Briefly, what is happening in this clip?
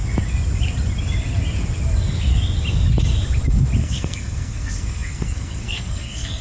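Wild birds chirping and calling.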